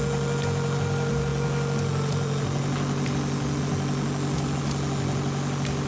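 An engine idling steadily: a low, even hum with a fluttering pulse underneath.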